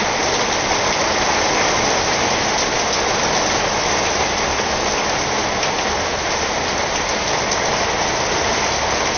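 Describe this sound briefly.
Heavy wind-driven thunderstorm rain pouring steadily, a dense, even hiss.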